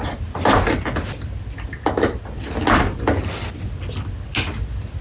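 Power plugs being pushed into the outlets of a CNC machine's power box and their cables handled: a handful of plastic clicks and knocks, the sharpest near the end, over a faint low hum.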